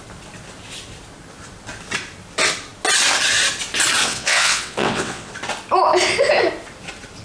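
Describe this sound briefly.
Clear plastic box knocking and clattering on a laminate floor as it is pushed and played with by a Yorkshire terrier puppy. There are a few single knocks.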